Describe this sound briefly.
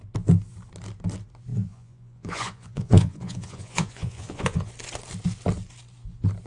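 Plastic and foil packaging of a 2014 Playbook football card box being torn and crinkled open, in repeated rustling bursts with short knocks of the cardboard box and its contents against the desk, over a steady low hum.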